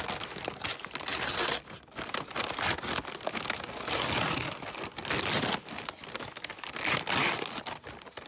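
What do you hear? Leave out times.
Kraft paper takeout bag crinkling and rustling as hands open it and pull out a hot dog.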